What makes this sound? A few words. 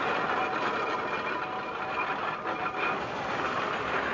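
steam engine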